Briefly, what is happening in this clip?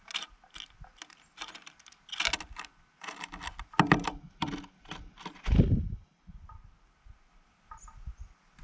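Irregular clicks, taps and rattles of black sunflower seeds on a wooden platform feeder tray as black-capped chickadees land and pick through them, with a few louder dull thumps.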